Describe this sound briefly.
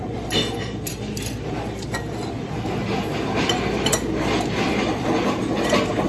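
Metal spoon and fork clinking and scraping against a plate and bowls in short, scattered clicks, over a steady background hum.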